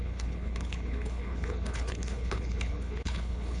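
Utility knife slitting the small clear tape seals on a cardboard box: a few short clicks and scrapes over a steady low hum.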